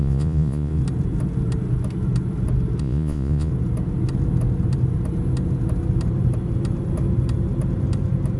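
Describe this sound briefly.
Steady low rumble of a car's engine and tyres on the road, heard from inside the cabin while driving along a highway.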